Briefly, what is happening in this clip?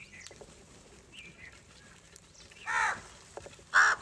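House crows cawing harshly in scattered calls.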